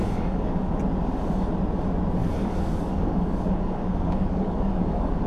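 Steady low rumble and hum inside a parked car's cabin, with a few faint ticks.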